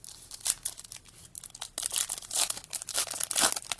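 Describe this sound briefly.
A 2023 Prizm football card pack's wrapper being torn open and crinkled by hand.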